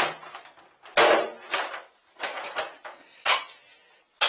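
Plumbing gear being packed into a hard plastic tool case: a coiled cable and corrugated hose knock and clatter against the case in a run of sharp, irregular knocks, the loudest about a second in.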